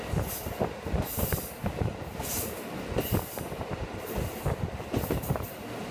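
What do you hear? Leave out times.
Inside a KiHa 40 diesel railcar running along the line: steady engine and wheel noise with regular rail-joint clicks.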